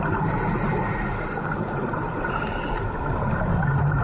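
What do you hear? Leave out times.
Muffled underwater noise on a scuba dive: a steady drone with bubbling and gurgling from the divers' regulators.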